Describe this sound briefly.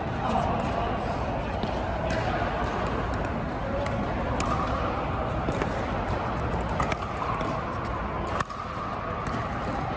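Pickleball play in a large indoor hall: repeated sharp hits of paddles striking the plastic ball, over a steady wash of indistinct voices from around the hall.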